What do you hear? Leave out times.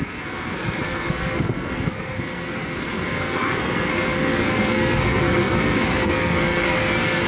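2007 Ford F-450 bucket truck running, a steady mechanical hum with a fixed whine on top.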